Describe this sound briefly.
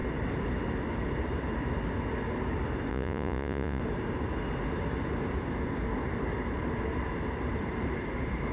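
Gyeonggang Line electric multiple unit running at speed: a steady, loud rumble of wheels on rail with a faint steady whine above it.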